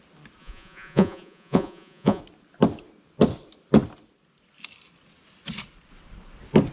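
Machete blade chopping into a wooden stick: a run of sharp strikes about every half second, a short lull with a couple of softer cuts, then two more strikes near the end.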